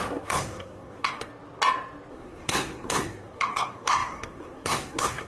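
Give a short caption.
Ratcheting socket wrench clicking in short runs, with metal clinks, as the flex plate bolts are tightened and torqued to 75–85 ft-lb.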